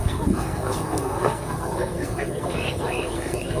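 A large flock of domestic ducks (itik) calling faintly and steadily, with wind rumbling on the microphone.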